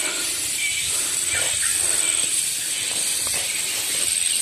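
Insects shrilling steadily in the surrounding forest, a continuous high pulsing tone over a soft outdoor hiss, with a few faint knocks.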